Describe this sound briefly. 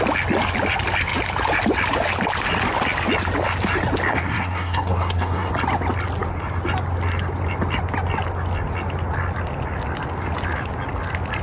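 A flock of domestic ducks quacking as they paddle through shallow floodwater.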